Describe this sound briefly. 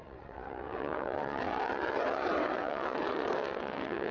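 Mitsubishi F-2B fighter's F110 turbofan. It first runs with a high whine that slowly falls.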